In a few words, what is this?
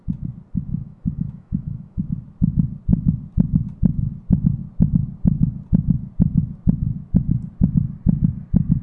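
heartbeat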